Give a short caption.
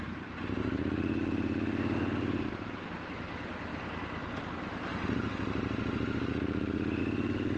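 Triumph Scrambler 1200 XC's 1200 cc parallel-twin engine pulling away and accelerating through the gears.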